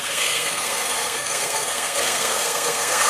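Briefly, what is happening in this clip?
Sears Craftsman 18-inch push reel mower being pushed through tall grass, its spinning reel blades whirring and cutting. The whirr grows louder.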